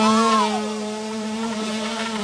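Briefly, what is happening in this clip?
Small two-stroke engine of a youth Kawasaki dirt bike buzzing at high revs as it climbs a dirt hill.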